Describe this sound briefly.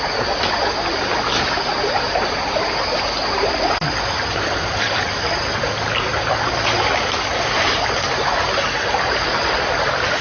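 Shallow stream flowing steadily over gravel, with insects droning on two steady high pitches throughout. Scattered sharp clicks and snaps.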